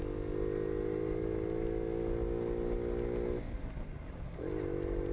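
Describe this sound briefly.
Small-capacity Jawa Betka 50 moped engine running under way, heard from on board.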